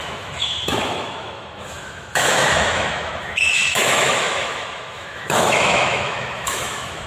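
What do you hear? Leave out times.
Badminton rally.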